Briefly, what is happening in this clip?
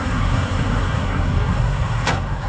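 JCB 3DX backhoe loader's diesel engine running steadily while the backhoe arm digs, with a few sharp knocks.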